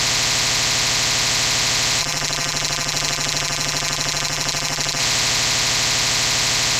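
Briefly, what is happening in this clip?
Loud, steady buzzing hiss like static, with no change or breaks at all.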